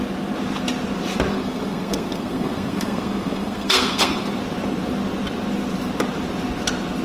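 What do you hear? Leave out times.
Cordless drill pulsing stainless steel screws into an RV's rear wall: a quick run of about eight clicks.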